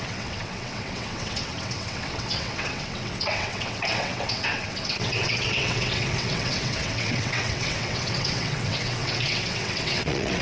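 Banana fritters deep-frying in hot oil in a wok: a steady sizzle with scattered pops and crackles. The noise grows louder about a second before the end.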